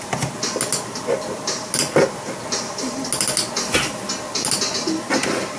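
Laptop keyboard and computer mouse clicks: a few irregular taps, with a quick cluster of several about three seconds in.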